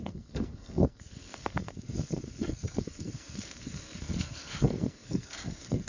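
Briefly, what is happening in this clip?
Eggs and ham sizzling on the griddle of a propane camp stove, with a metal spatula scraping and tapping on the griddle as the food is turned.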